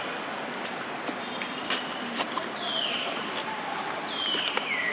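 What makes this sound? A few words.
animal call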